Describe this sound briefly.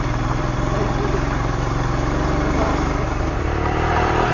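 Royal Enfield Scram 411's single-cylinder engine running under load up a gravel track, its pitch rising and falling with the throttle.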